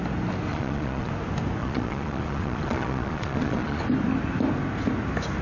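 A steady low background hum, with a handful of small clicks and taps as a new string is pushed through the bridge of an Enya ukulele, the sharpest about four seconds in.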